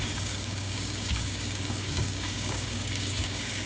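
Melted butter sizzling faintly in a stainless steel pan as pieces of corn on the cob are set into it by hand, with two soft knocks of cobs against the pan.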